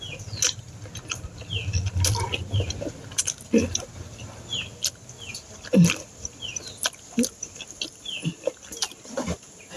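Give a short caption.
Chickens clucking off and on, with scattered soft clicks of a fork on a plate and the sounds of someone eating spaghetti.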